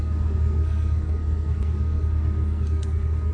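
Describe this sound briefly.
A steady low hum with a faint constant high whine above it, unchanging throughout, with a couple of faint ticks. It has none of the rise and fall of wind or the clatter of hail.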